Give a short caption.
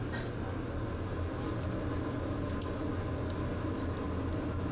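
Steady kitchen hum with a few scattered clicks.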